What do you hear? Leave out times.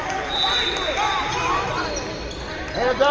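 Basketball game on a hardwood gym floor: a ball dribbling, sneakers squeaking.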